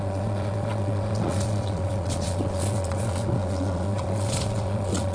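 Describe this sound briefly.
South Island weka's feet scratching and crackling in dry grass, twigs and gravel as it walks and forages.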